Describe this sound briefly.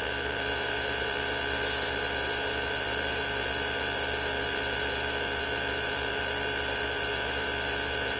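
Mini benchtop centrifuge running at a steady speed, its motor giving a constant hum and whine made of several steady tones, while it spins small tubes of cow blood to separate the blood's components.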